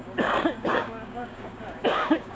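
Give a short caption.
Short, loud bursts of human voice, five in quick succession, each with a falling pitch, like coughs or brief shouted calls, over a quieter steady background.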